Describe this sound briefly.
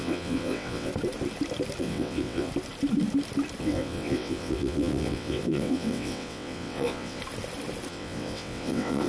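Muffled water sloshing and gurgling against an underwater camera, in irregular swells.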